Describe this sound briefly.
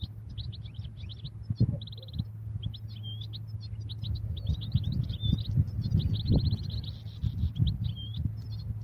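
European goldfinch singing: a long, unbroken run of fast twittering notes with short buzzy trills. A steady low hum and a few low thumps lie underneath.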